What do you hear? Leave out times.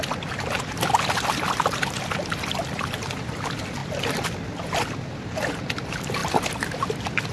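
Water sloshing and swishing as a green plastic gold pan is swirled and dipped in shallow creek water to wash gravel down, with many small clicks and splashes scattered through it.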